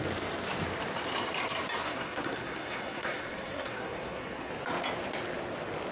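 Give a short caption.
Food deep-frying in hot oil, a steady sizzle broken by many scattered sharp crackles and pops.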